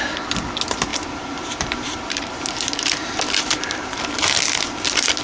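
Clear plastic sleeve of a stamp set crinkling as it is handled, with scattered small clicks and taps of things being picked up and set down. The crinkling thickens briefly near the end.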